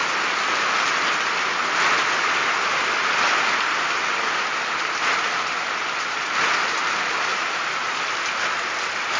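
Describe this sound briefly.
Heavy tropical downpour: dense, steady rain hitting the yard, with runoff pouring off the roof edges and splashing down.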